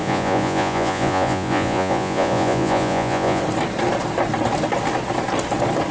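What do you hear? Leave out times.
Steady rain falling, heard as an even hiss made of many small drop impacts, with no thunder.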